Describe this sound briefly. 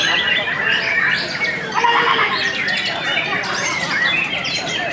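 White-rumped shamas singing together at a songbird contest: a dense tangle of overlapping whistles and chirps.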